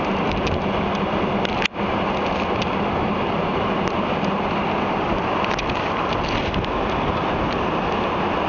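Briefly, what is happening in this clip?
Strong storm wind blowing across a ship's deck and buffeting the microphone, over the rush of a breaking, spray-swept sea. The sound cuts out for an instant a few times.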